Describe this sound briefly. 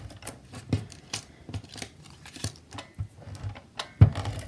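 Handheld tape runner laying adhesive along the tabs of a cardstock piece: irregular clicks and rustling of paper, with a few soft thumps against the table.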